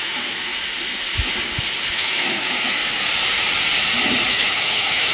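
Salted, chopped banana stem (thor) dropped into hot oil in a kadai and sizzling hard, a loud steady hiss that grows stronger about two and a half seconds in. A few low knocks of the spatula against the pan come near the start.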